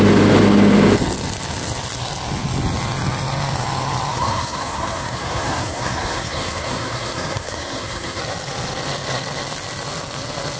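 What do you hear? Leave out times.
Gas string trimmer's small two-stroke engine running steadily with the line spinning.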